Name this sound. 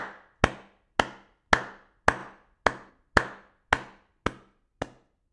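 knocking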